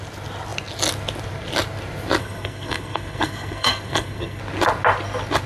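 Crisp chewing of a bite of blanched sea kale dipped in chili paste: sharp crunches about twice a second as the crunchy stem breaks between the teeth.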